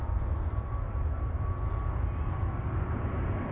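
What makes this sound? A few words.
jet airliner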